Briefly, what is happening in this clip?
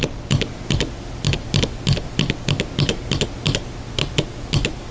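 Linear mechanical keyboard switches with Kailh burgundy stems, in YOK and vintage Cherry black housings and lubed with Tribosys 3204, pressed and released on a switch tester. The presses come in quick bursts of rapid strokes, each a sharp clack, with short pauses between bursts.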